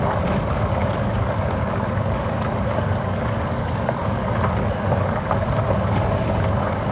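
Golf cart driving along a dirt road: a steady, low running noise from the moving cart.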